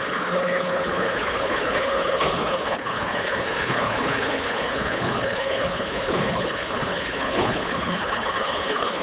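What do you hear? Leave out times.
Kobelco hydraulic excavator working as it digs: a steady engine drone with a held tone over it, and a few brief knocks now and then.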